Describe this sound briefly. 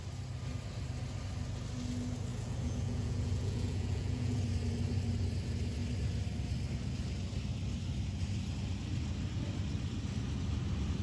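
Union Pacific 1982, an SD70ACe diesel locomotive, leads a freight train past.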